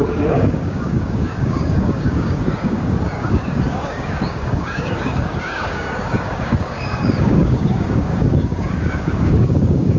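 Outdoor ambience picked up by a camcorder: wind buffeting the microphone, with many short high calls scattered through it.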